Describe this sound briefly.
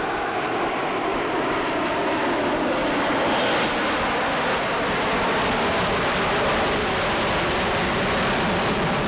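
F-35B jet's engine and lift fan running at high power as it hovers in short take-off and vertical landing mode: a loud, steady jet roar with a slowly wavering tone.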